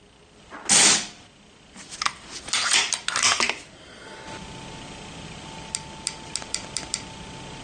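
Benjamin Gunnar .25 PCP air rifle firing once, about half a second in, a short sharp report. It is followed by clicks and rattles of the gun being handled, and a quick run of about seven small ticks near the end.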